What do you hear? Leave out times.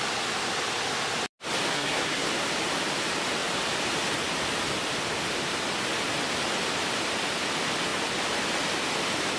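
Steady rushing of water cascading over rocks, from a rocky stream and a tiered waterfall.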